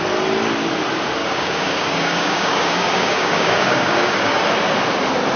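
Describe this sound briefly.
A road vehicle driving past.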